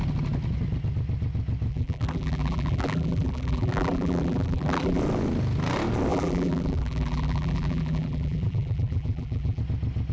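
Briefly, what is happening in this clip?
Suzuki M109R's 1783 cc V-twin through a de-baffled exhaust, picked up by a phone held at the tailpipe.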